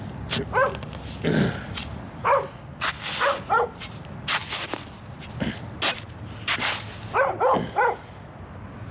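A shovel digging sandy soil, with a few sharp scrapes and knocks. Short pitched cries, like a dog's yips or whines, come several times between them.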